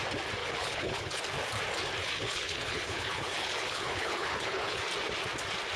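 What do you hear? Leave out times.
Steady rush of strong wind buffeting the microphone, mixed with choppy water washing along the hull of a moving sailing boat.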